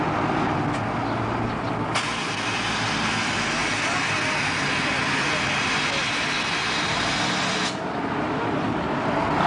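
A motor vehicle engine running steadily, with a high hiss that comes in about two seconds in and stops abruptly about seven and a half seconds in.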